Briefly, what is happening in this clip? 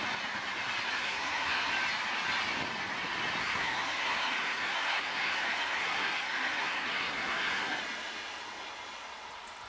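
WDP-4D diesel locomotive's engine rumbling as it approaches at speed.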